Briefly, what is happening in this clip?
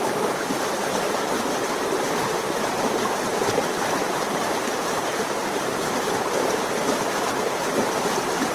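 Stream water flowing and splashing between snow-capped boulders: a steady, unbroken wash of running water.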